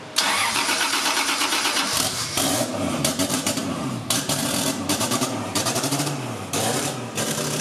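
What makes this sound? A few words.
car engine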